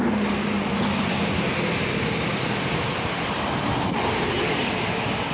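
Highway traffic passing close by: cars and a bus driving past in a steady rush of engine and tyre noise, with a low engine hum near the start.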